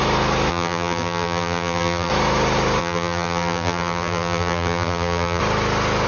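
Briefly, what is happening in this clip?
Small gas engine of a log splitter running steadily.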